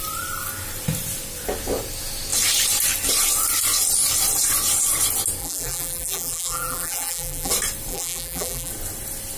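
Silicone spatula stirring and scraping around a nonstick kadai of hot mustard oil with cumin seeds and a dry red chilli, the oil sizzling quietly. Short scrapes and taps come repeatedly from about one and a half seconds in as the tempering is stirred with salt.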